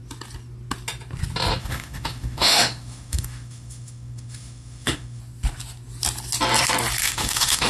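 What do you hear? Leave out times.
Foil wrapper of a Donruss baseball card pack being torn open and crinkled.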